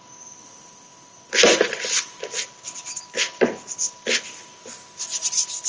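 Fingers rubbing butter into flour in a mixing bowl: irregular short scratchy rustles and soft knocks of hands working the crumbly mixture against the bowl, starting about a second in.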